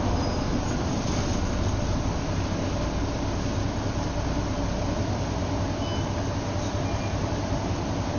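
Mercedes-Benz O405G articulated bus heard from inside the passenger cabin, running steadily: a continuous low engine and drivetrain drone with road noise.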